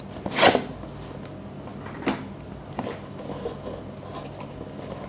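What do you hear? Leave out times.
Cardboard product box being handled and opened: the printed sleeve is slid off and the white inner box opened, giving scattered rustles and scrapes of card.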